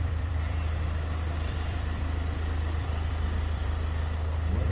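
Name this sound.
diesel engine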